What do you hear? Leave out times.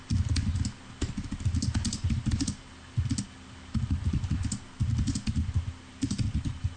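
Typing on a computer keyboard in quick runs of keystrokes with short pauses between them, the strokes mostly dull thuds with faint clicks.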